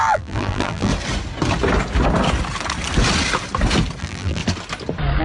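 A car crashing, heard from inside the car: a rapid, irregular series of bangs, crunches and breaking glass lasting about five seconds. A brief shout comes at the very start and a voice near the end.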